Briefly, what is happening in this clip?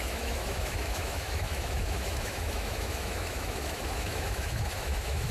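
Stream water running, a steady continuous rush of water with an uneven low rumble underneath.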